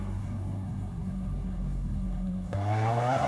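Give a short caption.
Jaguar F-Type coupe's V6 revving hard in four long bursts while spinning donuts, the engine note rising and falling within each burst over the hiss of tyres spinning and sliding on wet concrete. Between bursts the engine drops back to a low steady drone.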